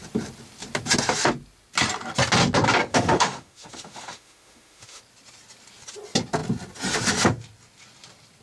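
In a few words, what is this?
tool handling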